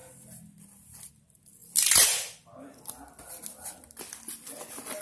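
Brown packing tape pulled off the roll in one quick, loud rip about one and a half seconds in, with quieter handling of the tape and the cardboard box around it.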